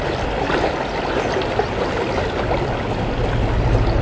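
River current running steadily over a shallow stony riffle, growing slightly louder toward the end.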